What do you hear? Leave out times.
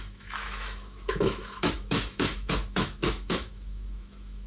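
Handling of a plastic pot and a plastic bottle filled with clay granules: a few rustles.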